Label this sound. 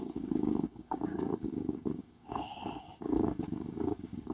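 cat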